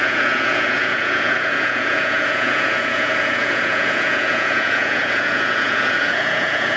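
Food processor motor switched on and running steadily at full speed, pureeing cooked figs.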